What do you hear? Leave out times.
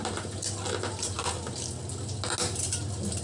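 Close-miked chewing of pieces of broken baked-clay pot: irregular sharp crunches and crackles, a few of them loud.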